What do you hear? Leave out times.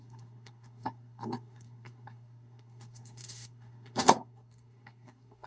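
Plastic cling film crinkling and crackling in short bursts as it is pulled off the roll and spread over balls of dough.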